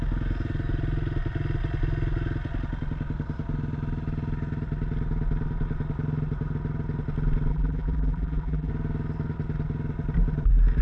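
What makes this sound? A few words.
dirt bike engine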